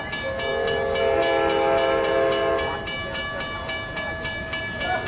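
Horn of the approaching Amtrak Pacific Surfliner train sounding one long chord of several notes, about two and a half seconds, over a bell ringing steadily at about five strokes a second.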